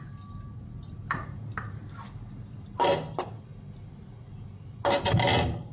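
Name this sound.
cooking pot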